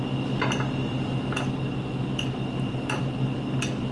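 Hands mixing grated boiled potato on a ceramic plate, with about five light, sharp clicks spread through, over a steady background hum.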